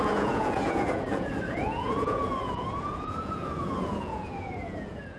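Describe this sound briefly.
A siren wailing.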